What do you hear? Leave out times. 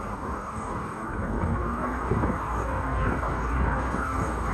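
Steady wind rumble on the microphone with road noise from the moving ride, loud and even throughout.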